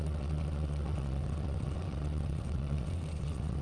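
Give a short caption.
Tractor engine running steadily with a low, even rumble while plowing snow, heard close up from the tractor itself.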